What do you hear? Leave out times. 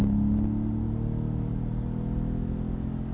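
Pickup truck engine running as it drives.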